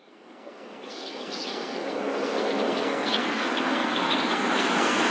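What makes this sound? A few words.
birds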